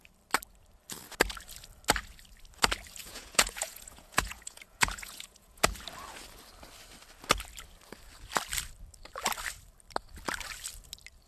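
Small axe chopping a fishing hole through ice, each blow landing in slush and water with a wet, splashing chop. About a dozen blows: steady, roughly one every two-thirds of a second at first, then lighter and less regular from about seven seconds in.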